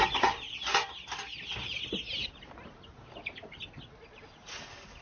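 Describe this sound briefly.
A brood of meat-bird chicks peeping in a dense, loud chorus, with a few knocks among them.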